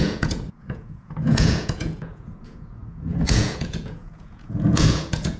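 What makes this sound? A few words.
hand tool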